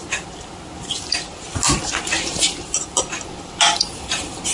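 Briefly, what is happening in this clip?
Scattered small metal clicks and scrapes of pliers gripping and turning a bent brass fitting in a metal carburetor adapter.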